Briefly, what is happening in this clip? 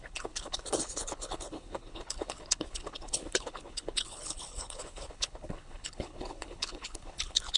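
Close-up eating sounds: chewing and crunching of flour-coated fried fish in a thick sauce, with many small wet mouth clicks and smacks throughout.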